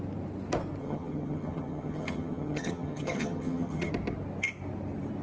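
Restaurant ambience: a steady background murmur of diners' voices with a low hum. Over it come a string of sharp clinks and knocks of a plate, chopsticks and a glass on a wooden table, the brightest, a ringing clink, about four and a half seconds in.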